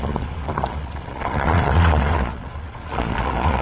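Car engine running at low revs, swelling twice, while the tyres crunch slowly over loose stones in scattered irregular clicks.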